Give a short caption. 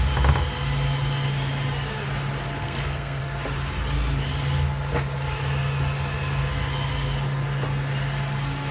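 Roomba 620 robot vacuum running over rolled oats: a steady motor and brush hum with a higher whine that comes and goes, and now and then a sharp click.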